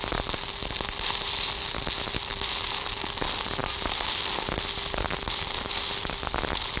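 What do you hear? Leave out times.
Stick-welding arc on a 1/8-inch 7018 electrode at about 135 amps, a continuous dense crackle full of sharp pops, laying a wide side-to-side fill pass on half-inch steel plate.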